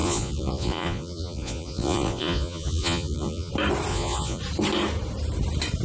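Hands kneading maida dough in a stainless steel bowl: irregular pressing and scraping strokes with small knocks against the bowl, about once or twice a second. The dough is being worked to a firm, puri-dough consistency.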